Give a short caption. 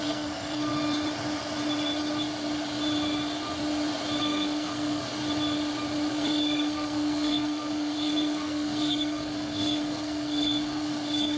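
CNC router spindle carving an ornamental pattern into a wooden panel.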